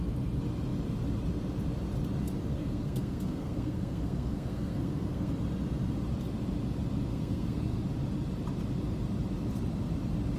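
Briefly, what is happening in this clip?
Airplane cabin noise in flight: a steady low rumble of engines and rushing air.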